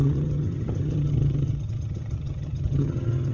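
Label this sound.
motorcycle engine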